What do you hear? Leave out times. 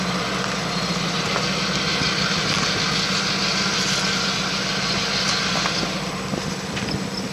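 Steady low engine hum, like an engine idling.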